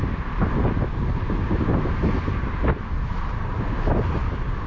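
Car cabin noise as the car moves slowly to park: a steady low rumble of engine and tyres, with a few faint knocks and one sharper click about three seconds in.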